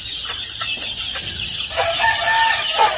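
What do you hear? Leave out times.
Chickens in a coop give a few scattered calls over a quiet steady background.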